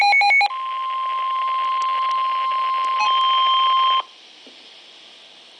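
NOAA Weather Radio warning alert tone playing through a weather alert radio's speaker: a brief fast warble of alternating high and low beeps, then a single steady tone of about 1050 Hz. A second, higher steady tone joins it near the end, and both cut off suddenly about four seconds in, leaving faint hiss. This alert tone signals that a warning is about to be read.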